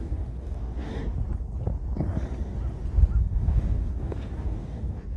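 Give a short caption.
Wind rumbling on the microphone outdoors.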